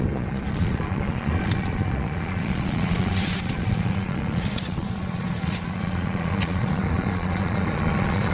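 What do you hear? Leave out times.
Massey Ferguson combine harvester picking up a canola swath, its engine and threshing machinery running with a steady hum.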